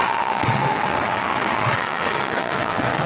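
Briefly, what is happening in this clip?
Live sound of an indoor basketball game: a basketball bouncing on the hardwood court in repeated sharp knocks, over a steady mix of players' and onlookers' voices echoing around the gym.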